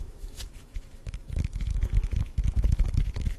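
Fingers tapping quickly on a small handheld object held right at the microphone: a rapid run of light taps that grows denser about a second in.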